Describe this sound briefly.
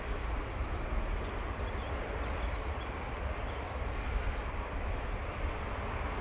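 Jet airliner engines running, a steady low rumble with a faint steady tone.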